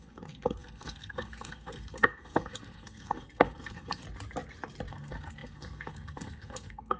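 Wooden pestle stirring and knocking in an earthenware mortar: an irregular run of taps and scrapes with a few louder clacks. The pestle is mixing a Thai seafood dipping sauce of pounded chili and garlic as fish sauce is poured in.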